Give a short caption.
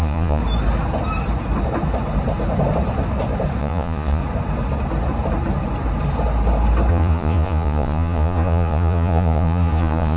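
Train running at speed, heard from inside the passenger car: a steady rumble of wheels on track under a low engine drone that steps down in pitch a couple of times.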